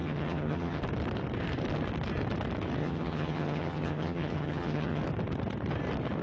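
Steady wind rushing over the microphone together with the road and engine noise of a moving vehicle travelling at speed.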